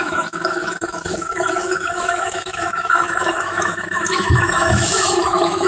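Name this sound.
water tap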